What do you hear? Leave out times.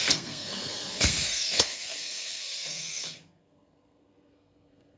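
Pneumatic PET bottle blow-moulding machine.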